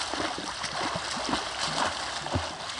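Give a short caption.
A swimmer's front-crawl arm strokes churning and splashing the water of a pool in a steady run of irregular splashes.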